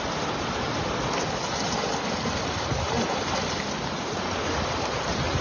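Shallow channel water running and trickling steadily, with a few faint splashes in the water.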